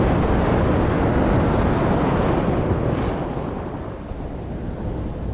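Ocean surf: a wave breaks and its white water rushes up the beach, loudest over the first three seconds, then easing as the foam spreads and washes out.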